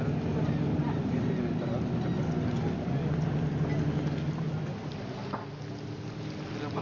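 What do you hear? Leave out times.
A motorboat engine drones steadily over the lake.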